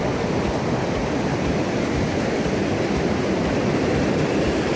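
Muddy floodwater rushing steadily through and over a concrete check dam's channel, a continuous even wash of water noise.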